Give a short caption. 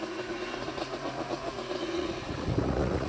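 Yamaha Banshee sport quad's two-stroke engine running as it comes down a sand hill, its pitch rising and falling with the throttle and growing steadily louder as it approaches.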